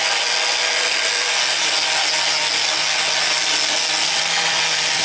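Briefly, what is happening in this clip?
Electric angle grinder with a sanding pad running steadily, its disc sanding the face of a wooden panel.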